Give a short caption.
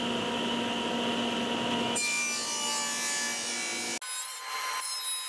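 Table saw running, its blade cutting into the bottom ends of turned wooden chair legs in repeated passes, with spells of the blade spinning free between cuts. The passes widen a slot in each leg to the rocker's thickness.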